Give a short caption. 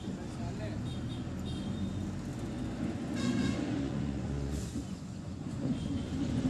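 Bus engine running as the bus drives along.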